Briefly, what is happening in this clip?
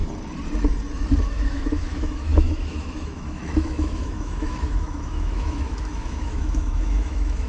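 Traxxas TRX-4 RC crawler's electric motor and geared drivetrain whining as it creeps over dirt and grass, its pitch wandering with the throttle, with small knocks and crunches from the tyres over a steady low rumble.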